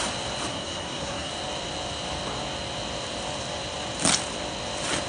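Steady hum and high whine of a running air bubble film (bubble wrap) machine. Over it come a few short plastic rustles as hands brush and pat the bubble wrap on the roll, the loudest about four seconds in.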